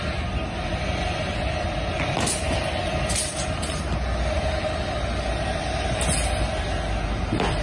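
Three sharp snaps from a taiji swordsman's movements, one doubled, about two seconds in, a second about a second later and a third near the end, over a steady background rumble.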